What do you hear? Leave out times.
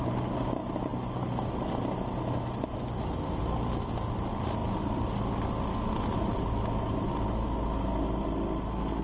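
Cessna 172's piston engine and propeller running, heard from inside the cockpit.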